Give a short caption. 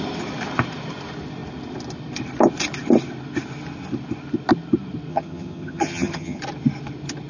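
Steel armour wires of an SWA cable and hand tools clinking and clattering as the armour is worked back, in scattered sharp metallic clicks.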